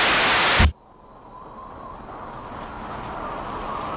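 Loud TV static hiss that cuts off suddenly just under a second in with a short low thump. It is followed by a faint noisy rumble with a thin steady whine that slowly fades up.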